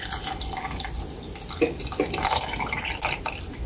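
Water poured in a thin stream from a plastic citrus juicer's spout into a glass, heard as a faint trickle with scattered drips.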